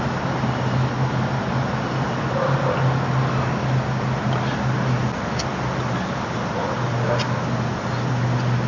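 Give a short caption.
A steady low hum that dips briefly and comes back, with faint, evenly repeating high chirping of insects and a few light clicks.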